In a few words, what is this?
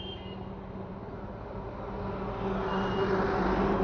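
motorcycle engine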